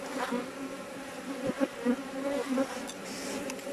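Honeybees humming in an opened hive, a steady low drone from the colony on the exposed frames. Two quick taps come a little before the middle.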